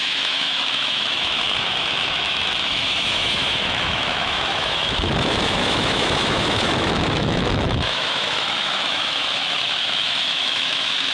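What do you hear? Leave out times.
Homemade propane-fuelled turbojet built from a turbocharger, running: a steady high-pitched turbine whine over a rushing combustion noise.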